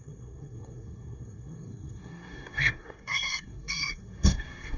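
Insects droning steadily at one high, even pitch. Partway through, a bird gives a short rising call and then two short harsh, nasal calls, and a single sharp knock follows about four and a half seconds in.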